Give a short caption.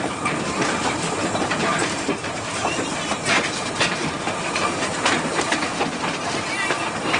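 Small narrow-gauge steam train running along the track, heard from aboard an open passenger coach: the steady rumble and clatter of the coach's wheels on the rails, mixed with the locomotive's running.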